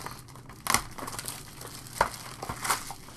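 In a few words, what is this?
shrink wrap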